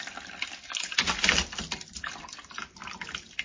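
Curdled soy milk, tofu curds and whey, poured from a metal pot into a cloth-lined container. The whey splashes and trickles through the cloth as the curds slide in, louder for a moment about halfway through.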